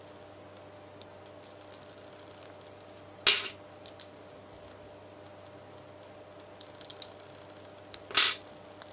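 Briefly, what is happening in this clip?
Scattered sharp clicks and taps of hard parts being handled as an accessory rail mount is fitted to a Tokyo Marui H&K USP airsoft pistol and its bolt is turned with a small wrench. The clicks come singly and in short clusters over a faint steady hum.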